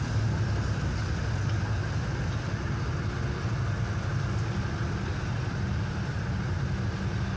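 Engine of a small four-wheeled armoured car running steadily as it drives slowly past, a constant low hum.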